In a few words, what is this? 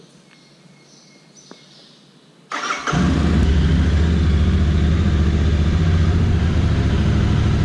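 motorcycle engine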